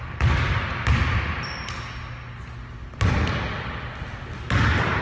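Basketball bouncing on a hardwood gym floor: four hard bounces at uneven intervals, each with a deep thud and an echo in the hall.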